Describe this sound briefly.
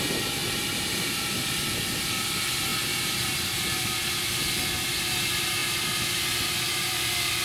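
Air hissing steadily through a hose into a large 13.6-26 tractor inner tube as it inflates, with faint tones drifting slowly lower in pitch.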